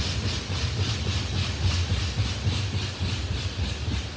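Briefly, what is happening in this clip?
Loaded tank cars of a freight train rolling past: a steady low rumble with rapid wheel clicks over the rail joints.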